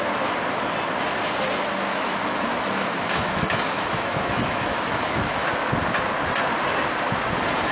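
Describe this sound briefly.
Steady outdoor city noise, mostly traffic, with distant voices and scattered sharp clicks and taps.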